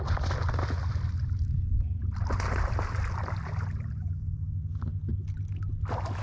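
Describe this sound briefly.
A hooked bass splashing and thrashing at the water's surface in several loud bursts.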